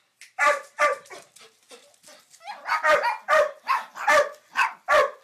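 A dog barking repeatedly at a bird perched out of its reach: a couple of barks about half a second in, then a steady run of about two barks a second over the second half.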